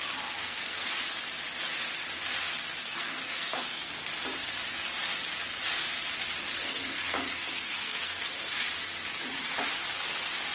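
Fried rice with fried cauliflower sizzling in a hot pan as it is stirred and tossed with a spatula. The sizzle is steady, with now and then a short scrape or knock of the spatula against the pan.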